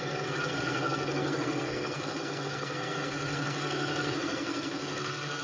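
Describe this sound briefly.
Wood lathe running with a bowl gouge cutting a spinning, green spalted sugar maple bowl blank: a faint, steady motor hum with a thin high whine and the fluttering scrape of the cut.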